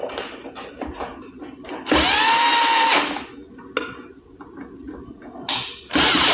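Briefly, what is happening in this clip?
Cordless drill/driver driving screws into a metal case cover.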